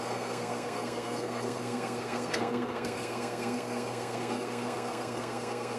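Metal lathe running slowly, around 400 RPM, while a large twist drill in the tailstock cuts into a spinning brass workpiece: a steady motor hum under the scraping of the cut, with one short tick near the middle.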